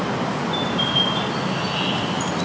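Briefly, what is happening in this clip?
Birds giving scattered short, high chirps, irregularly spaced.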